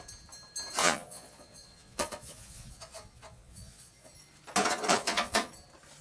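Metal clinks and knocks from work on a motorcycle's exhaust pipes, as parts and hand tools are handled around the engine. There is one sharp clank about half a second in, and a quick cluster of louder clanks near six seconds.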